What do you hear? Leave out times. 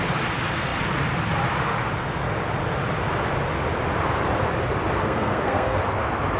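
Jet noise from a Boeing 787 Dreamliner's Rolls-Royce Trent 1000 turbofans as the airliner lands, loud and steady with a deep rumble.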